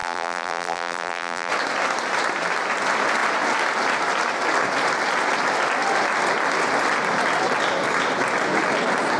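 Audience applauding steadily, with a few voices calling out briefly near the start.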